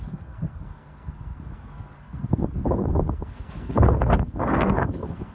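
Wind buffeting the phone's microphone: a constant low rumble with stronger gusts about halfway through and again near the end.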